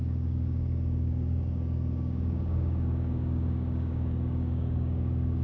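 Loud, steady drone of a small single-engine propeller plane's engine, heard from inside the cabin in flight.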